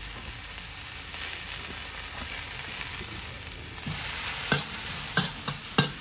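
Sliced onion, pepper and carrot sizzling in a hot oiled wok, a steady hiss that grows louder about four seconds in as they are stirred. Near the end come four sharp knocks of the stirring utensil against the wok.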